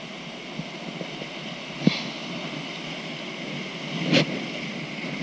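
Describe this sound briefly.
Rushing whitewater of river rapids heard from the bow of an inflatable raft, a steady wash of noise.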